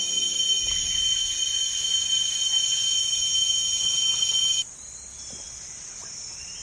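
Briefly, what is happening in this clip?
Rainforest insect chorus: several insects hold steady, high-pitched, shrill trills together.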